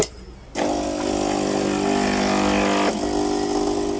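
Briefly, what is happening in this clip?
Philips Series 5000 espresso machine: a click.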